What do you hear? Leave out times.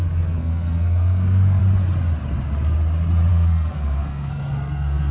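Heavy diesel engine of a wheel loader running close by.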